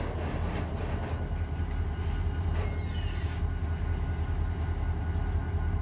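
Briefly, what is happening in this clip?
Diesel-electric locomotives ELS 500 and ILSX 1338 running close by with a steady, deep engine drone.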